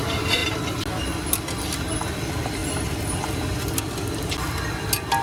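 Food frying in hot oil in a large iron kadai over a steady low rumble, with a few sharp clicks of a metal spatula against the pan.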